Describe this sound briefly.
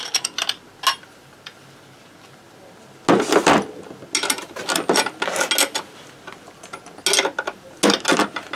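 Metal hand tools and the parts of a bearing puller clinking and rattling as the puller is handled and fitted on the workbench, in irregular bursts of quick clicks.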